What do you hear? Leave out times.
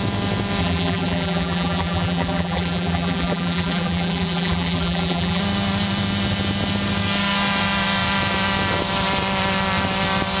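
XP2 quadcopter's electric motors and propellers whining steadily in flight.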